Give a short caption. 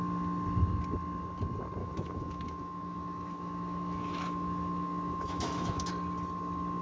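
Steady hum of running machinery, with a constant high whine over it. Scattered metal clanks and knocks come from an air-conditioner condenser unit being handled.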